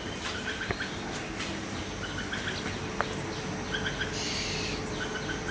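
Birds singing in the morning: short, bright chirps given in quick little clusters, repeating every second or so. A brief hiss cuts in about four and a half seconds in.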